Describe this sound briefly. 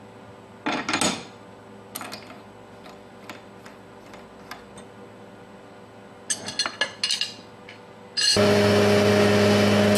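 A few metal clinks and knocks as tooling is fitted on a spindle moulder.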